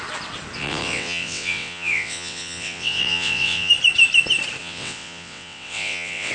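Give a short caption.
Bird chirping: a few high notes.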